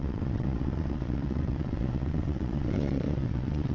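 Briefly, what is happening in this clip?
Dirt bike engine running steadily at low revs close to the microphone, with other enduro motorcycles running nearby.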